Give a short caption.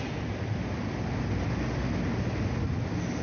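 Intercity coach bus's diesel engine fading as it pulls away along a wet road, giving way to a steady hiss of heavy rain and tyres on water.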